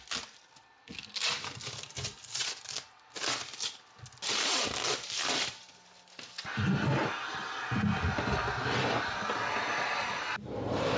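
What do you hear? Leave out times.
Shop vacuum running with a steady whine.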